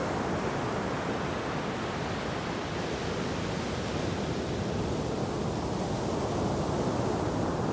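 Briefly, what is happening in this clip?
Ocean surf breaking on a sandy beach and foam washing up the shore.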